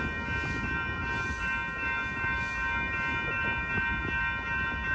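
Train running past, its low rumble overlaid by a steady, high-pitched multi-tone whine held throughout.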